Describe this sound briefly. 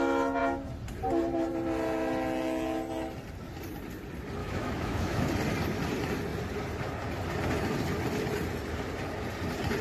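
G8 diesel locomotive sounding its horn.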